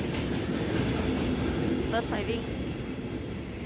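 A train running along the track: a loud, steady rumble.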